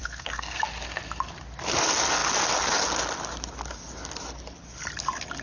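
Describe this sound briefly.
Coarse rock salt poured from a plastic packet into a jar of water, with the packet crinkling and a few grains ticking as they drop.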